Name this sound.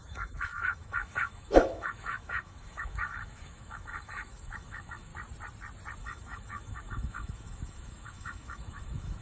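duck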